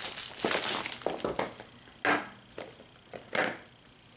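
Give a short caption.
Cellophane shrink-wrap crinkling as it is peeled off a small cardboard box, with a few separate sharp taps and rustles afterwards as the box is handled and opened.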